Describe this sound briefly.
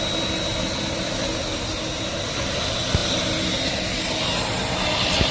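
A steady mechanical drone with a high whine that slowly wavers in pitch.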